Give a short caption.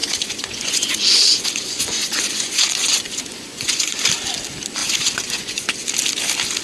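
Dry leaves and slabs of bark rustling and crunching as bark is laid and pressed down into a fire pit.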